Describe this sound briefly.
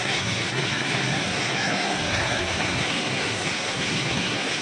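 Heavy rain pouring steadily onto pavement and parked vehicles.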